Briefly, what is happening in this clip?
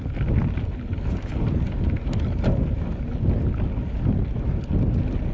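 Wind buffeting the microphone: an irregular low rush of noise.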